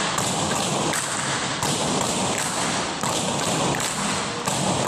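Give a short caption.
Tinikling poles tapped on a wooden gym floor and clapped together in a steady, repeating rhythm of sharp knocks.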